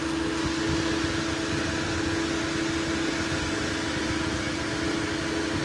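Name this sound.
cooling fan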